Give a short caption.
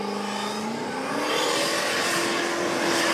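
Formula Offroad buggy's engine revving hard.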